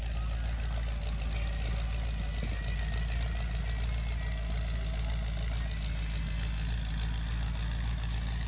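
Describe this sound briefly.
1955 Pontiac Chieftain's 327 cubic-inch V8 with a four-barrel carburettor, idling steadily through dual Flowmaster mufflers.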